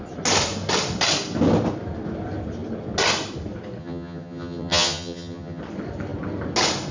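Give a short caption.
Competition air pistols firing single shots down the range, about ten sharp cracks at irregular intervals, several coming close together. Each crack is one shot of a final's single-shot series.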